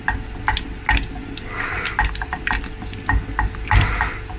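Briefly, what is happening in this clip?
Wooden spoon stirring water in a stainless steel pot, swirling it into a vortex.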